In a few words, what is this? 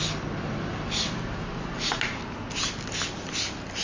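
hair rubbing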